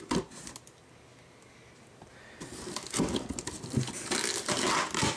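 Scissors snipping along the packing tape on a cardboard box, then, after a short pause, louder rasping and crackling for a few seconds as the taped flaps are pulled apart and the noisy tape tears away from the cardboard.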